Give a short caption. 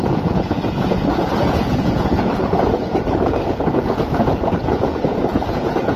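Pakistan Express passenger train heard from aboard while running along the track: a loud, steady rumble and rattle of the coaches and wheels on the rails.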